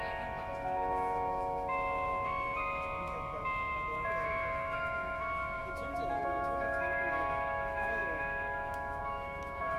Muhlenberg College, West Chew Street, Allentown, PA, USA - Haas Bell Tower from Parents' Plaza
The sound of the Muhlenberg College Haas Bell Tower outside the student union building. Students can be heard moving between classes in the rain.
3 December 2014, ~12:00